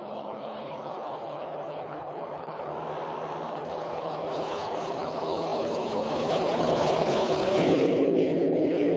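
GP35-class racing hydroplanes running flat out in a pack, a steady, loud engine drone that grows louder and is loudest about seven and a half seconds in, where the sound changes abruptly as a boat sweeps past.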